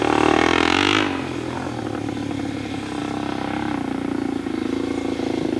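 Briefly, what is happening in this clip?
Dirt bike engine revving and accelerating under hard throttle, its pitch rising and falling with the throttle and gear changes.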